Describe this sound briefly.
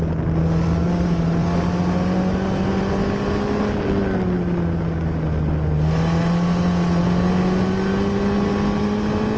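Formula F1600 open-wheel race car's 1.6-litre four-cylinder engine running hard on track, with wind rushing over the onboard microphone.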